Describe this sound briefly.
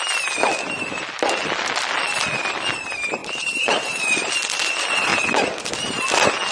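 New Year's Eve firecrackers and fireworks going off, with sharp bangs at irregular intervals over a crackling background.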